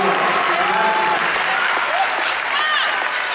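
Gym crowd applauding and cheering a made basket, with scattered voices in the stands, easing off slightly.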